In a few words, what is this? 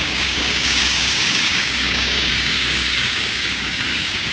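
car traffic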